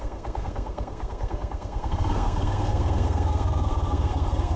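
Single-cylinder motorcycle engine running as the bike is ridden, its steady pulsing growing louder about two seconds in.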